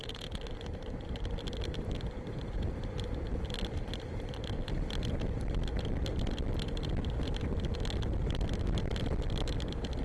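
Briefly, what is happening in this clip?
Wind blasting the microphone of a camera on a moving kite buggy, a loud low rumble, mixed with the knocking and rattling of the buggy's frame and wheels rolling over beach sand.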